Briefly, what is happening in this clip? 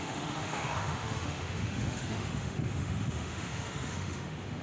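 Road traffic.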